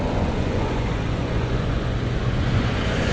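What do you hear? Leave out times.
Steady road traffic noise on a city street: a constant rumble of passing cars and motorbikes.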